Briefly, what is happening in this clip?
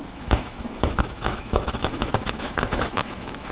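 Irregular sharp clicks and taps of small metal tools handling a diver's watch bezel at the bench.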